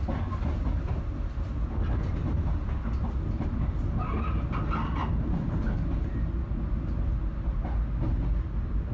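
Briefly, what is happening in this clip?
JR Shikoku 121 series electric train running, heard from inside the car: a steady rumble of wheels and running gear, with scattered clicks as the wheels pass over rail joints.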